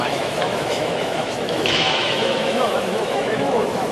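Indistinct chatter of voices in a hall, with a short hissing noise about two seconds in.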